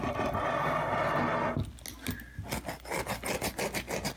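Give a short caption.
Utility knife blade scraping and cutting through a leather boot upper: irregular sharp clicks and scratches.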